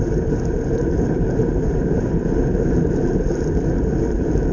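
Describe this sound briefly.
Steady wind rush and road rumble on a camera fixed to a road bike ridden fast over wet asphalt.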